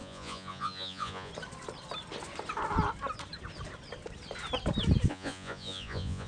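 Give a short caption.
A flock of young chickens clucking and calling while they peck at feed, with light pecking clicks throughout.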